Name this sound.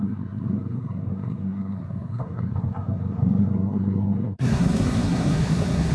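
rumble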